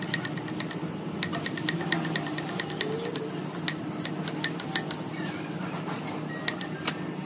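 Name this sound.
bike pump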